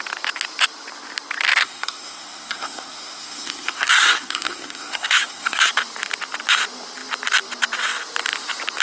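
Hand embroidery: a needle and thread being drawn through cloth held taut in an embroidery hoop. Short rasping swishes come every second or two as the thread is pulled through, with small clicks in between.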